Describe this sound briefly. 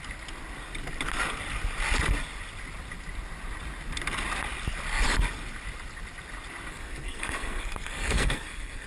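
Double sculling boat rowed at a steady low stroke rate.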